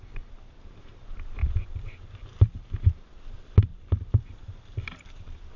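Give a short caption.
Dirt bike riding over rough ground.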